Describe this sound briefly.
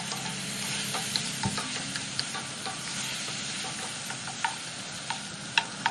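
Mushrooms and a whole trout frying in a cast iron skillet with a steady sizzle, while a wooden spoon stirs and scrapes through them, knocking against the pan in clusters of sharp clicks.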